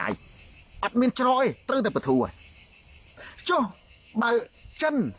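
Steady high-pitched chirring of insects that runs on unbroken under and between a man's talk.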